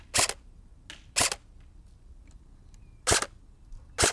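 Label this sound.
airsoft gun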